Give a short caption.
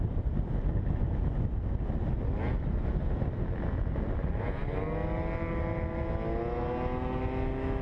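Gilera Runner FX scooter's two-stroke engine, bored to 172 cc, heard onboard under heavy wind buffeting on the microphone.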